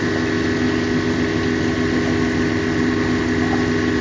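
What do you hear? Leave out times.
Aquarium pumps and tank equipment running with a steady hum of several held tones, with a few faint soft ticks.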